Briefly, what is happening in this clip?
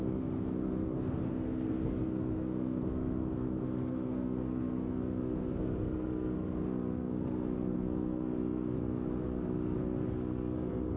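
Honda MetRuck scooter's small engine running at a steady cruising speed, a constant droning note with no revving, heard from a helmet-mounted camera with wind rumbling over the microphone.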